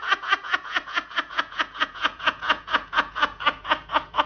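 A man laughing hard in a long, unbroken fit: rapid, even bursts of breathy laughter, about seven a second.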